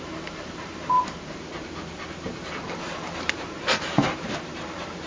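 Dogs panting, with a single short high beep just over half a second in and a brief cluster of sharp noises around three and a half seconds in as a border collie comes right up to the camera.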